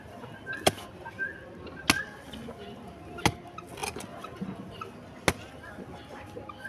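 Hoe blade chopping into soil, about six dull strikes at uneven intervals of roughly a second or more.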